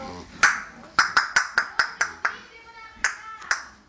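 A run of sharp, sudden knocks, about ten in three seconds, several coming in quick succession in the middle.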